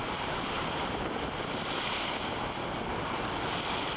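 Loud wind buffeting the microphone over small waves breaking on a lake beach, a steady rushing noise with no distinct events.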